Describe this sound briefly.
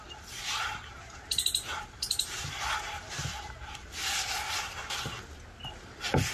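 Hands kneading flour and water into dough in a clay bowl: faint, soft squishing and rubbing of the sticky dough.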